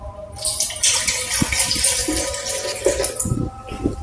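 Milk being poured from a glass into a stainless steel mixer-grinder jar onto chopped banana: a splashing trickle that starts about half a second in and fades out near the end.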